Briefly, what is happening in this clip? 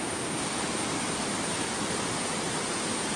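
Waterfall and its cascades pouring into a rock pool: a steady, even rush of falling water, with a thin steady high-pitched tone over it.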